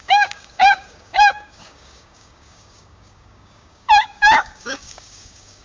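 Beagle giving short, high-pitched yelping barks: three about half a second apart, then two more after a pause of a few seconds.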